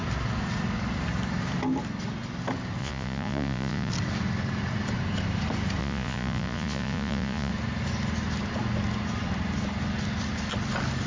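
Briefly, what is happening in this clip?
A steady low rumble in the background, with scattered light clicks and scrapes as gloved hands press potting soil around tomato seedlings in a plastic seedling tray.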